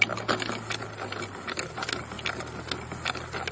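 Homemade butter churn being worked by hand to churn cream into butter: a quick, uneven run of mechanical clicks and knocks, about three or four a second.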